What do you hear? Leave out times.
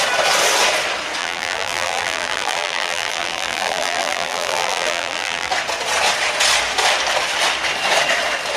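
Homemade electric model train running around its foil-covered track, giving a steady, rattling clatter of rapid clicks.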